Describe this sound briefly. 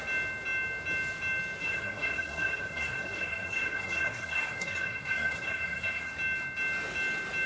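Freight cars of a BNSF manifest train, covered hoppers and boxcars, rolling past close by: a steady noise of steel wheels running on the rails with an even rhythmic pulse. Over it runs a steady high-pitched ringing made of several tones that lasts throughout.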